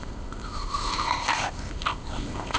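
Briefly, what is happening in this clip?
Biting and chewing a raw red apple close to the microphone. Sharp crunches of the bites.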